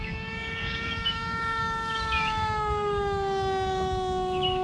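Electric motor and propeller of a Mini AR Wing RC flying wing in flight: a steady whine whose pitch sinks a little about two and a half seconds in.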